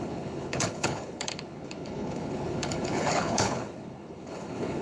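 Hollow plastic knocks and clatter of a Dell P2312H monitor's case being turned over and set face-down on a bench: a few sharp taps about a second in and another louder knock about three and a half seconds in.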